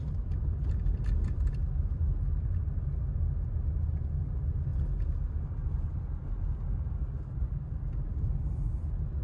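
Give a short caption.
Car interior noise while driving on a snow-covered road: a steady low rumble of tyres and engine, with a few faint clicks scattered through.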